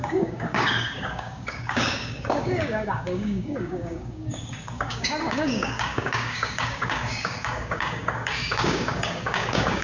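Table tennis balls clicking sharply and irregularly as they are struck by paddles and bounce on tables during rallies, with voices in the background.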